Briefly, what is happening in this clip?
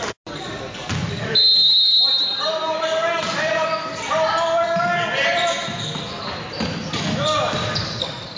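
Basketball bouncing on a hardwood gym floor during a game, with voices shouting and echoing in the gym. The sound cuts out completely for an instant early on.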